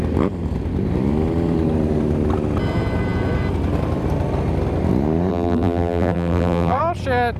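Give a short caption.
A Harley-Davidson Nightster's 1200 cc V-twin running steadily among a group of motorcycles, while other bikes rev in rising and falling sweeps.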